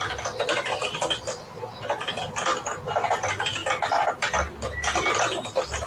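Typing on a computer keyboard: a run of quick, uneven key clicks that stops near the end.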